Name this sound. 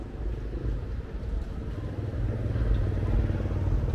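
motorbike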